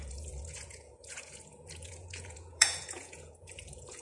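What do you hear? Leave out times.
Scattered clinks and knocks of a utensil against a glass bowl and dishes as cut chicken pieces are mixed with saffron water.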